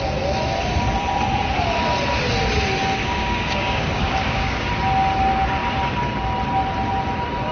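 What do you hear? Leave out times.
Snowy city street at night: a steady, loud wash of traffic noise with vehicles passing on the slushy road.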